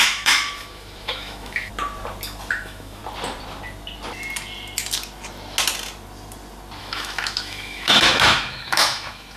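Dishes and glassware being handled: a string of separate clinks, knocks and clatters, some with a brief ringing tone. The clatter is loudest and busiest about seven and a half to eight and a half seconds in.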